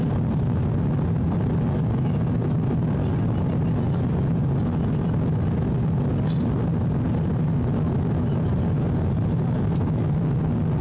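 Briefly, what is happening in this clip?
Steady cabin noise of an Airbus A350 in flight: an even, loud rush of air and engine drone, heaviest low down, with a few faint high ticks now and then.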